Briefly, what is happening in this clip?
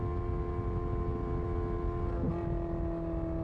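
Ferrari 430 Scuderia's 4.3-litre V8 on a straight-piped exhaust, running loud and fairly steady under way.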